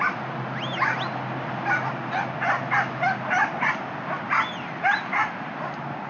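A dog yipping and whining: a rapid series of short, high-pitched yelps, some sliding up in pitch, that stops about a second before the end.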